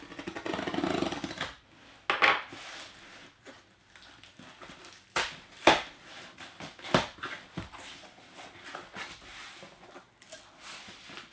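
A folding knife slitting the packing tape on a cardboard box with a scratchy scrape lasting under two seconds, then knocks, taps and rustles as the cardboard box is handled and its flaps pulled open.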